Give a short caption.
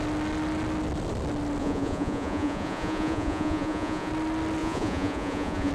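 Motorcycle engine pulling hard through the gears.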